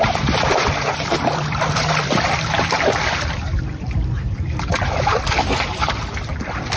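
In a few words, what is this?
water splashing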